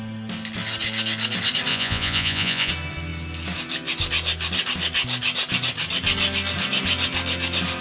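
A hand file rasping in quick back-and-forth strokes across the metal housing of a vintage Kluson-style guitar tuner, shaving a little off so the tuners fit side by side on the headstock. The strokes begin about half a second in and ease briefly about three seconds in. Steady low tones run underneath.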